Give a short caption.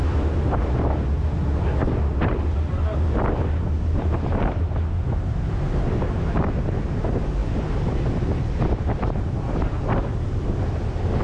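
Wind buffeting the microphone aboard a moving Staten Island Ferry, in uneven gusts, over a steady low rumble and the rush of water along the hull.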